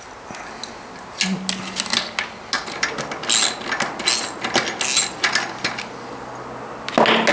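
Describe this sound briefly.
Steel wrench clinking against bolts and a metal bracket as the bolts are loosened and taken out: irregular metallic clicks and taps.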